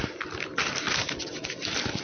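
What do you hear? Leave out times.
Thin Bible pages rustling and crinkling as they are leafed through, in irregular faint rustles with small sharp clicks.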